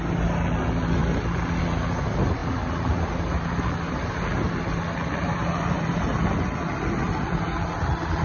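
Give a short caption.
Helicopter flying close by: steady, loud rotor and engine noise.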